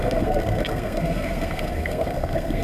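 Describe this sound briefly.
Muffled underwater ambience picked up through a GoPro Hero4 Silver's waterproof housing on a coral reef dive: a steady low rushing.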